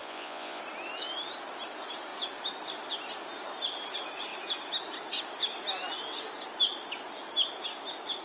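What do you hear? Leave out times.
Steady, high-pitched, rapidly pulsing chorus of insects.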